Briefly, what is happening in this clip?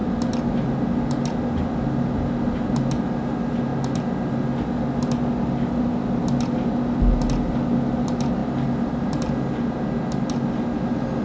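Computer mouse left button clicking about a dozen times at irregular intervals, each click a sharp press-and-release pair, over a steady low background hum.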